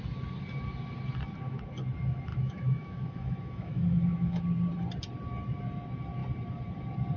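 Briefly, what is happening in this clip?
Steady airliner cabin drone of engines and airflow heard from a passenger seat, with a few short clicks scattered through it.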